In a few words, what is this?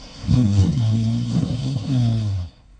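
human voice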